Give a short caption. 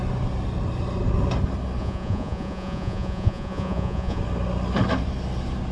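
A heavy vehicle engine running steadily with a low, even hum, like a truck or excavator at work. A few short sharp clicks.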